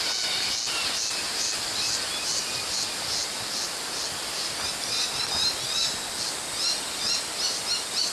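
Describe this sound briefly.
A chorus of high-pitched chirping calls.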